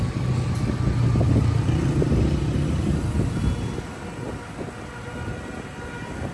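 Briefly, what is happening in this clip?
Motor vehicle engines running with street traffic noise.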